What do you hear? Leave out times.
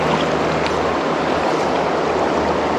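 Steady rushing of a shallow, rocky freestone stream flowing fast around the wading angler.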